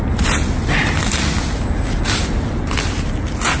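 Hand sickle cutting and tearing away dry grass and weeds, a series of short, irregular rustling swishes.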